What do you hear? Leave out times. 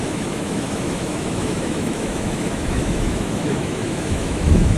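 Steady rushing outdoor noise.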